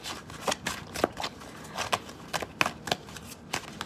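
A deck of tarot cards being shuffled by hand: short, sharp card snaps and slaps in an irregular string, a few each second.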